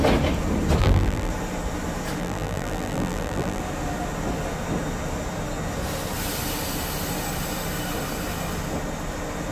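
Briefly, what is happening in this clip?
Commuter train car standing at a station.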